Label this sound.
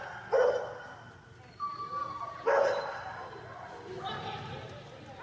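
dog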